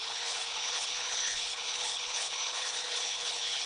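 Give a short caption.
Angle grinder with an abrasive disc grinding a leaf-spring-steel axe head.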